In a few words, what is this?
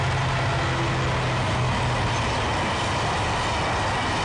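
freight train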